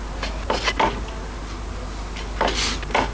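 A metal painting knife scraping and dabbing thick oil paint on canvas, with several short strokes in two bunches, about half a second in and again about two and a half seconds in.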